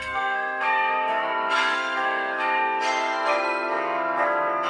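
Bells chiming in a steady run of struck notes, about two a second, each one ringing on and overlapping the next.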